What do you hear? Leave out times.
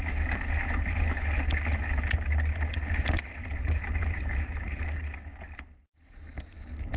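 Bicycle riding over a dirt road, heard through a handlebar-mounted camera: a heavy low rumble of wind and road vibration on the microphone with frequent sharp clicks and rattles.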